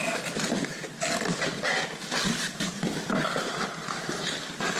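A cardboard shipping box being opened and handled, with irregular knocks, scrapes and rustling of cardboard and packing paper.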